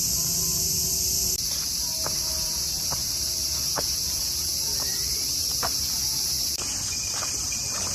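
Steady, high-pitched buzzing chorus of cicadas, whose pitch and level change abruptly about one and a half seconds in and again near the end. A few faint clicks come in the middle, and light footsteps come near the end.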